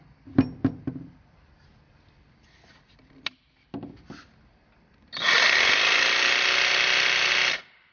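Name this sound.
cordless drill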